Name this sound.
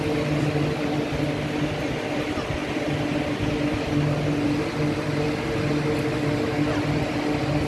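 parakeet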